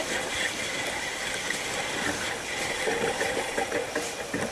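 Water lapping and trickling against the hull of a drifting inflatable PVC boat, with faint small splashes and ticks.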